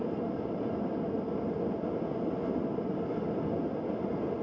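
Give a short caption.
Angle grinder with a thin cut-off disc cutting through rusty steel flat bar: a steady high whine with the hiss of the cut.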